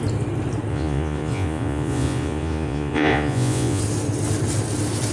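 Water poured from a drinking glass into a glass bowl of raw chicken, faint over a steady low hum, then one sharp clink about three seconds in as the glass is set down on a granite countertop.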